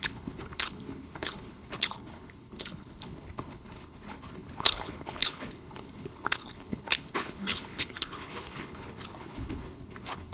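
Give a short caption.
A person chewing McDonald's French fries, with many sharp irregular mouth clicks and a few dull thumps.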